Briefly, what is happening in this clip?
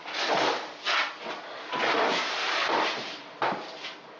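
Hand tool sweeping liquid waterproofing membrane (Laticrete Hydro Ban) across cement board and mesh tape.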